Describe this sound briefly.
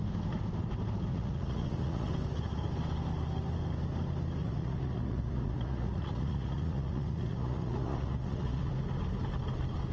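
Dirt-track race car's engine, heard from inside the cockpit, running loud and continuous at racing speed.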